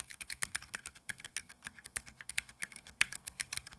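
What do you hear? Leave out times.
Typing on a Keychron K3 low-profile mechanical keyboard with low-profile optical white switches, set on a bare desk.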